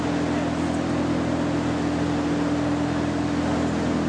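Steady mechanical hum with a rushing noise, from a running machine such as a ventilation fan; it stops abruptly near the end.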